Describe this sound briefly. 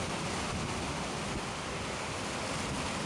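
Rough sea surf breaking and washing against a rocky shore, with wind buffeting the microphone.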